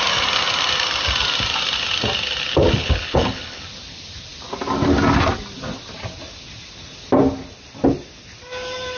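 A power drill winding down with a falling whine, then a few sharp knocks and a brief scrape from work on the wooden roof frame. About eight and a half seconds in, an insect begins a steady chirring call.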